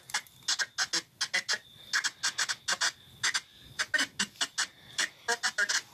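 Spirit box sweeping through FM radio frequencies, giving rapid, choppy bursts of static and radio fragments, about three to four a second, over a faint steady high whine.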